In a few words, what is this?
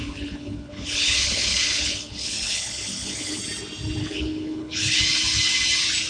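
electric motor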